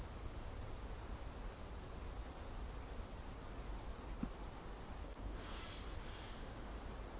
Unnamed Road, Horní Libchava, Česko - grasshoppers
The sound of grasshoppers on a forest road in the summer sun. Tascam DR-05, build microphones